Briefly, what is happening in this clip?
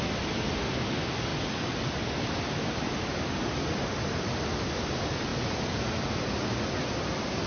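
Saryu river water rushing steadily, a continuous even roar of flowing water.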